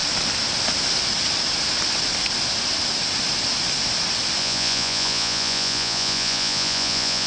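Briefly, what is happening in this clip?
Floodwater from a storm-swollen river pouring over a dam spillway into churning whitewater below: a steady, unbroken rush of water.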